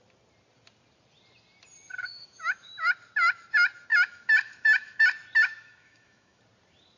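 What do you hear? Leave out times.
Wild turkey yelping: two series of about a dozen evenly spaced yelps, each series getting louder, with a few single sharp notes in between.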